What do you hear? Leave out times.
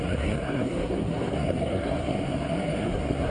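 Rotax 503 two-cylinder two-stroke engine of an ultralight trike running steadily in flight, heard from on board. A loud, even drone whose pitch wavers slightly.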